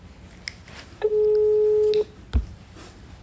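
Telephone ringback tone of an outgoing call played through a phone's speaker: one steady beep about a second long, meaning the number is ringing and has not yet been answered. A couple of faint clicks come before and after it.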